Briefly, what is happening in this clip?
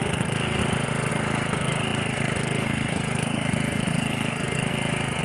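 Murray lawn mower engine running steadily under load while it picks up and bags leaves.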